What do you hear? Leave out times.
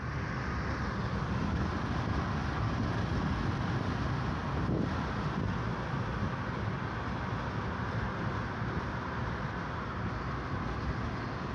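Steady road and engine noise of a moving car, heard inside the cabin.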